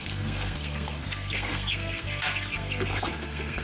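Broiler chickens clucking, with many short calls scattered throughout, and wing flapping from a bird being handled, over a steady low rumble.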